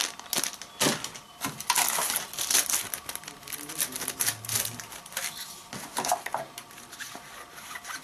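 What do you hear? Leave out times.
Clear plastic packaging bags crinkling and rustling as they are handled, with scattered light taps and the rustle of paper leaflets.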